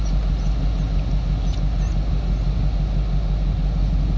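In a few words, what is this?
rumble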